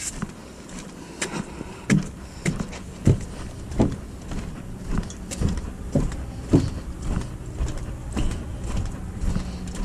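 Footsteps on the planks of a wooden boardwalk: a steady walking rhythm of short knocks, about two steps a second, starting about two seconds in.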